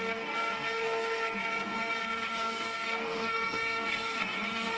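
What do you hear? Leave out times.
ShopBot desktop CNC router spindle whining steadily as its bit carves a thick cherry panel.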